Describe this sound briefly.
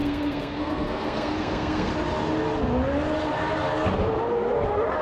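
Formula Drift cars on a drift run: the engines rev up and down over and over.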